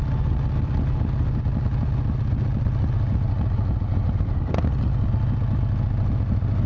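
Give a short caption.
Harley-Davidson Breakout's V-twin engine running at highway speed, a steady deep drone under rushing air.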